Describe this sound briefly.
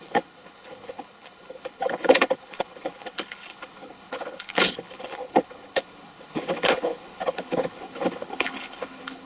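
Hands working a plastic basket and its handle while fitting a white strip to it: irregular clicks, taps and rustles.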